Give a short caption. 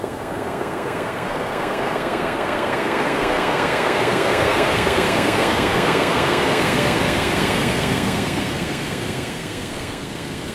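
Ocean surf: a steady wash of waves, with two larger waves swelling in and falling away.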